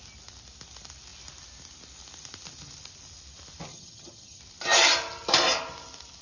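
Beef tallow sizzling faintly on a hot Blackstone griddle top, then a metal spatula scraping loudly across the steel plate twice near the end, pushing diced onions and peppers together.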